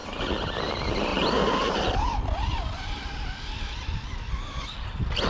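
Tamiya Rock Socker RC crawler's electric motor and gears whining as it crawls up a stone step, the pitch wavering up and down with the throttle in the first half. A short burst of rushing noise comes near the end.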